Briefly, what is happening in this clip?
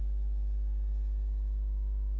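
Steady low electrical hum at mains frequency with a ladder of overtones above it, unchanging throughout.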